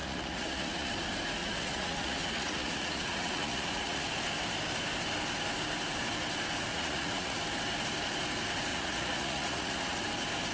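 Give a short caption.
Diesel locomotive engines running at a station.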